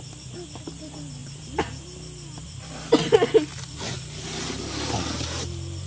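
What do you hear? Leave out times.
A cardboard box being opened by hand.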